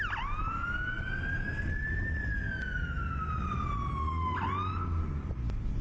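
A siren wail: one tone slowly rising and then falling over about four seconds. It plays over a steady low rumble of wind on the microphone.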